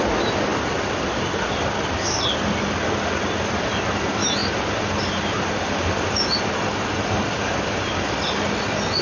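Steady outdoor background noise, an even hiss, with a few faint, short, high bird chirps scattered through it; the pigeon itself is not heard cooing.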